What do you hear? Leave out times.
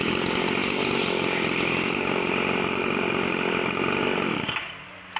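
Mitsubishi TL26 brush cutter's small two-stroke engine revved up to full throttle and held there.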